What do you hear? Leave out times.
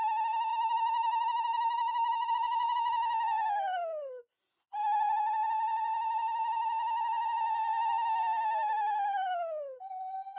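Bengali ululation (uludhwani).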